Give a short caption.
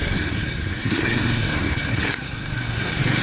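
Speedway bike's 500cc single-cylinder methanol engine running hard on the track.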